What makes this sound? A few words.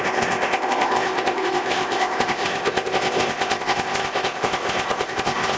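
passing train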